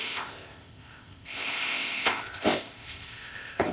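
Rescue breaths blown through a CPR pocket mask into a training manikin, heard as breathy hiss: the tail of one breath at the start, then a second breath of under a second about one and a half seconds in. A few short knocks follow near the end.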